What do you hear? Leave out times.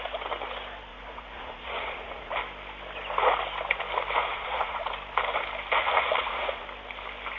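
Elephants moving in wet mud at a waterhole.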